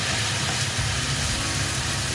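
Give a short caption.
Grated mango sizzling as it fries in mustard oil in a non-stick pan, stirred and turned with a wooden spatula, over a steady low hum.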